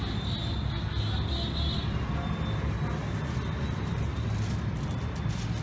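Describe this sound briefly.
Steady street traffic noise with a low rumble of passing vehicles.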